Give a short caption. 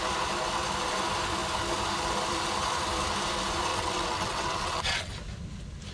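Portable cassette gas stove burner running under a pot of boiling water.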